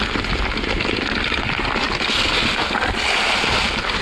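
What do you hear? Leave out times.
Mountain bike riding down a rough trail, heard through an action camera's microphone: a steady rush of wind on the microphone, with the tyres crackling and rattling over the ground throughout.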